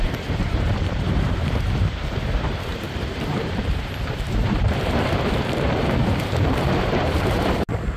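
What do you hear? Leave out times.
Road traffic on a wet road: vans, cars and buses passing with engine rumble and tyre noise. The noise changes abruptly several times.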